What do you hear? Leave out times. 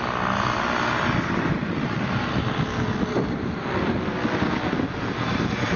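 Paramotor engines and propellers droning steadily as powered paragliders fly overhead.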